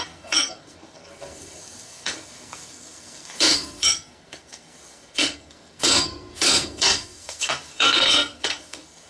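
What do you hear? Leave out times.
Hand hammer blows on a red-hot steel bar against an anvil, in groups of several quick strikes with short pauses between. Each strike rings with the anvil's clear metallic ring.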